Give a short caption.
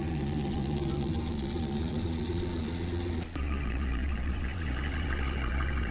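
Twin-turbocharged 2021 Ford Mustang GT's 5.0 V8 on E85 running as it rolls past at low speed.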